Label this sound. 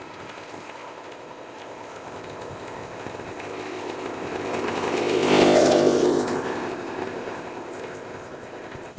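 skateboard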